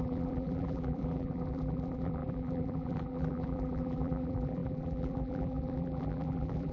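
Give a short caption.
Sportbike inline-four engine cruising at highway speed, holding one steady note that creeps slightly higher, over a heavy rush of wind on the microphone.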